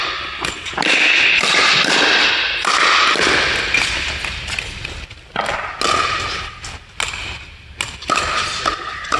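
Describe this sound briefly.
Pickleball rally: paddles hitting the hollow plastic ball in a quick, irregular string of sharp pops, each one echoing in the large indoor hall.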